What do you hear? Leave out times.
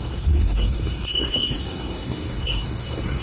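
Steady high-pitched chorus of field insects.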